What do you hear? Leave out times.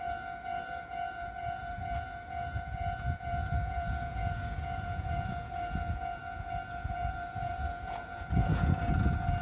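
Japanese railway level-crossing warning bell ringing steadily in even, rapid repeats.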